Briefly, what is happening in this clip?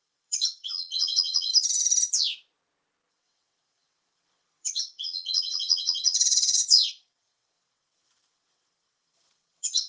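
European goldfinch singing.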